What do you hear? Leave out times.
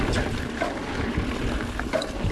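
Mountain bike riding down a dirt trail: continuous tyre rumble, with the bike frame and parts rattling and knocking over bumps, and wind rushing over the helmet- or bike-mounted action camera's microphone.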